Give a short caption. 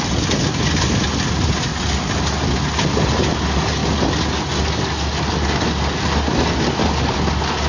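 Kubota DC-105X combine harvester running as it cuts rice, a steady engine hum under a rushing machinery noise.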